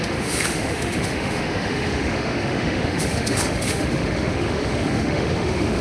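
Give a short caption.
Steady ocean surf with wind on the microphone, and a few faint, brief high squeaks.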